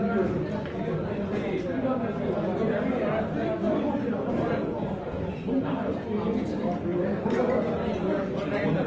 Yangjae Dakjip(chicken center), interior noise, people eating & drinking
양재닭집, 내부 소음
서울, 대한민국